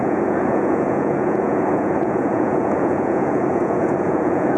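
Steady cabin noise of an Airbus A320 airliner in flight, heard from inside the cabin by the window: the even rush of the engines and airflow, with a faint steady hum underneath.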